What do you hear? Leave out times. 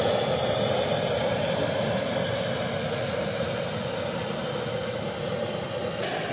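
Gas burner on a portable LPG cylinder, its flame roaring steadily under a cooking pot.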